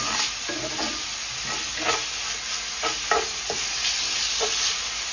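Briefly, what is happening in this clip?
Wooden spoon stirring and scraping diced onions, bell peppers and green seasoning around a cast-iron skillet, with short irregular scrapes over a steady low sizzle of the vegetables frying in oil.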